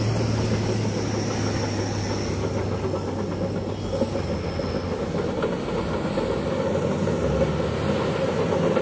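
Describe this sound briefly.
Shantui SD16L crawler bulldozer's diesel engine running under load while its steel tracks clatter as it travels and pushes earth.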